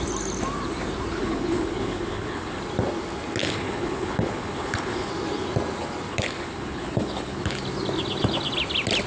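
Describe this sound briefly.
Soccer ball kicked back and forth between two players.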